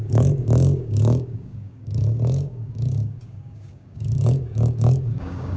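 Motor vehicle engine revved hard in a series of irregular blips with a loud exhaust, then settling to a steadier run near the end.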